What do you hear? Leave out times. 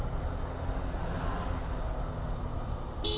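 Motorcycle riding at speed.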